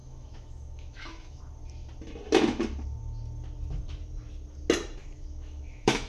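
A metal tray clanking as it is set over a basin of salted fish, then a heavy stone knocking down onto the tray to weigh the fish down. There are three sharp clanks: one about two and a half seconds in, one near five seconds, and a double knock near the end as the stone goes down.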